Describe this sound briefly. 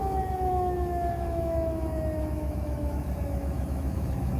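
A siren winding down.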